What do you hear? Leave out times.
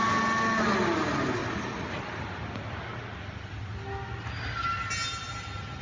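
Electric motor and hydraulic gear pump of a vertical baler's power unit running with a steady whine, with two sharp clicks.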